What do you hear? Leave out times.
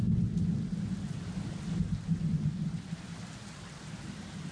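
Rolling thunder rumbling low in long waves.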